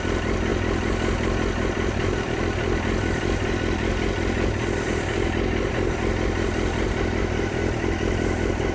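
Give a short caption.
Suzuki GSX-R 1000 sportbike's inline-four engine idling steadily.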